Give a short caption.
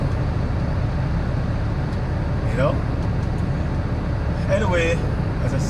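Steady low rumble of a truck's idling engine heard inside the cab, with a few short spoken phrases over it.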